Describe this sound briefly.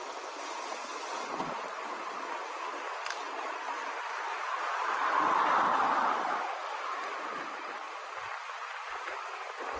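Steady rush of wind over the microphone, with road noise, on a bicycle descending at speed.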